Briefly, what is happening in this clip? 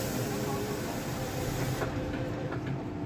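The doors of an MTR M-Train close: a high hiss and a broken, repeating warning tone.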